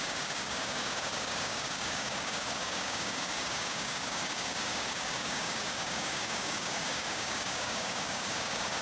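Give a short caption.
Kepler Cascades on the Firehole River: a waterfall's steady rush of tumbling water.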